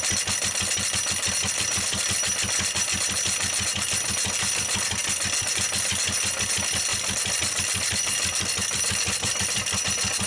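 Lister D single-cylinder stationary engine running steadily with an even, rapid exhaust beat, driving a corn grinder that has no grain in it.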